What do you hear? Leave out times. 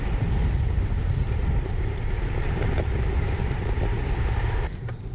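Wind buffeting the microphone and tyre noise of a bicycle rolling on a tarmac road, a steady rushing rumble.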